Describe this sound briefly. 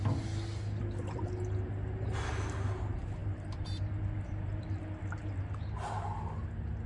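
Water sloshing in a galvanized stock tank of ice water as a man lowers himself in.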